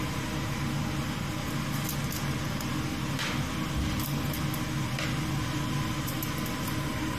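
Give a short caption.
Steady low mechanical hum.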